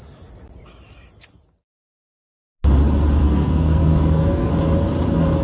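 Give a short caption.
Crickets chirping, fading out.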